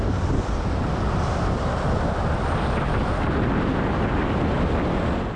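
Steady rush of wind and tyre-on-road noise picked up by a camera on the outside of a moving car, fading away just before the end.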